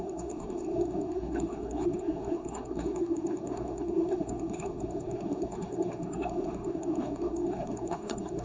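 Knife and fork cutting steak in a plastic takeout container: faint scrapes and small clicks, then a quick run of louder sharp clicks and scrapes near the end.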